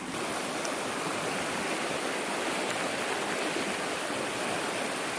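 Fast mountain stream rushing over rocks: a steady hiss of running water that comes up about half a second in and holds even.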